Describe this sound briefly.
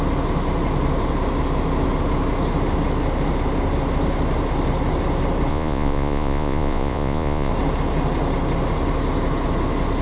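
Articulated bus's engine heard from inside the passenger cabin, running with a steady low drone and hum.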